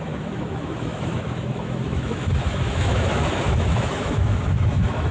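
Small waves washing up a sandy beach, the surf swelling about halfway through, with wind gusting on the microphone in low, irregular thumps.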